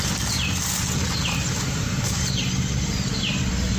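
A bird's short falling chirp, repeated about once a second, over a low steady rumble.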